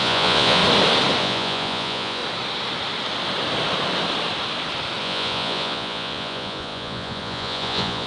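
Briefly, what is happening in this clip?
Small knee-to-thigh-high waves breaking and washing up on a sandy beach.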